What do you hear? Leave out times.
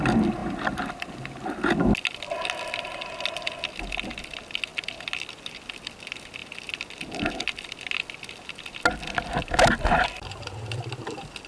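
Underwater camera noise as a freediver swims: water rushing and knocking against the housing with fin kicks.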